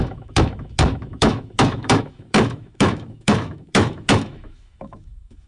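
Hammer driving nails into the wooden boards of a box trap: about a dozen sharp blows, a little over two a second, then two light taps about a second later.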